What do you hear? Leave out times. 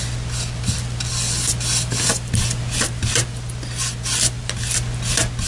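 Stiff paint brush dry brushing on a wooden board.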